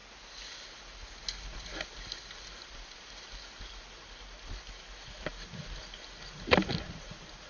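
Twigs and branches snapping and leaves rustling as people push through and clear dense undergrowth, with scattered sharp cracks, the loudest about six and a half seconds in.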